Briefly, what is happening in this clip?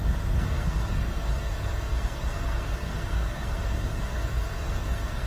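Steady low rumble of rail yard background noise.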